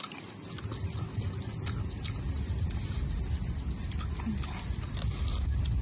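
Close-up eating sounds: people chewing roast pork and dipped pork skin, with many short wet lip smacks and clicks. A steady low rumble sits underneath and grows louder about half a second in.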